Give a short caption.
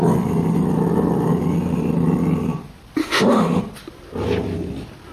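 Corgi puppy growling in a long low growl.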